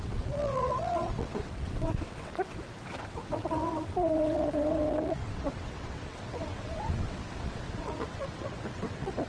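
Flock of backyard hens clucking as they peck around the camera, with a few short calls and one drawn-out call lasting over a second about halfway through.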